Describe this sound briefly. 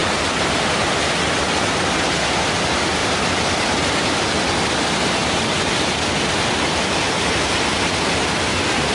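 Underground cave waterfall.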